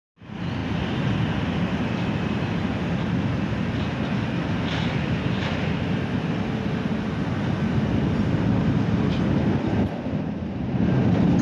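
Steady jet-engine rumble from a Boeing 777F freighter taxiing at idle, heard across the airport apron. It follows a brief dropout at the very start and grows louder about ten and a half seconds in.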